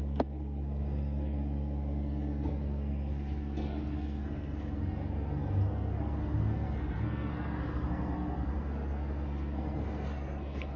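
A vehicle engine idling steadily, heard as a continuous low hum, with a single sharp click about half a second in.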